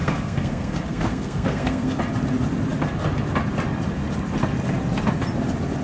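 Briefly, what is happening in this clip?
Railway carriages rolling past, a steady rumble with the wheels clicking over the rail joints.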